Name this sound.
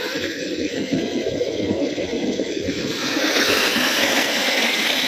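tubewell water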